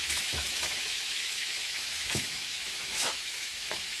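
Meat-and-cabbage cutlets sizzling steadily as they fry in a frying pan. A few light knocks, likely a spatula against the pan, sound as the cutlets are turned.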